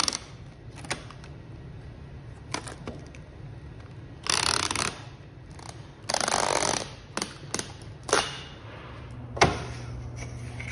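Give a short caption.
Packing tape pulled in several long rips from a handheld tape dispenser.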